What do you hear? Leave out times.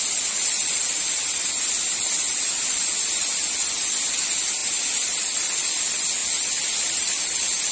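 Thin ephemeral waterfall falling down a rock face onto stones.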